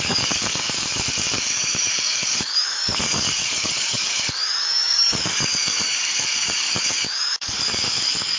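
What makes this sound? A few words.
angle grinder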